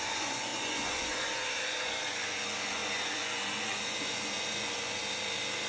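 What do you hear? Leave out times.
Cordless 20 V battery-powered pressure washer gun running continuously, its motor and pump giving a steady, even whine, with the hiss of the water jet spraying into a plastic bucket.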